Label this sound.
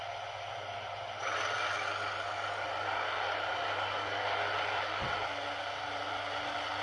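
model train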